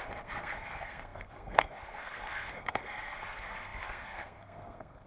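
Baitcasting reel being cranked, its gears whirring steadily while a hooked fish, a small northern pike, is reeled in, with a sharp click nearly two seconds in and another about a second later. The whirring stops shortly before the end.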